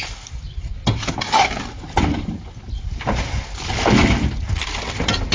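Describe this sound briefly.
Irregular scrapes and knocks of hand tools at work on a roof repair.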